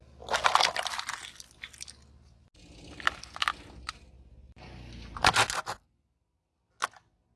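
Car tyre rolling slowly over hard plastic objects and crushing them: several bursts of crunching and sharp cracks over a low tyre rumble, with a short pause near the end before one last crack.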